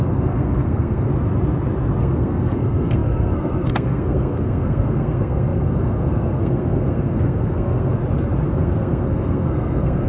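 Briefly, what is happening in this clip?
Steady roar of cabin noise inside an Airbus A340 in flight. A few light clicks from the seat's tray table being unfolded and handled.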